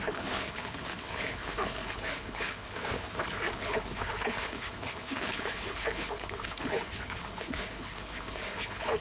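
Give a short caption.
Newborn Siberian husky puppies giving short squeaks and whimpers at irregular intervals, with small clicks and rustling between them.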